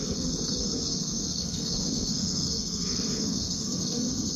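Crickets and other field insects chirping in a steady, fast-pulsing high-pitched chorus, over a low steady rumble.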